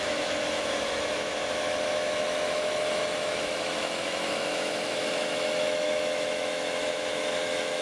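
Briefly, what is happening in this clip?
Porter-Cable industrial belt sander running steadily under power: an even machine hum with a strong mid-pitched tone that holds without change.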